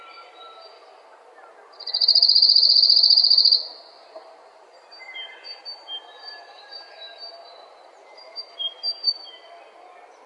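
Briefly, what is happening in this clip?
A small bird singing.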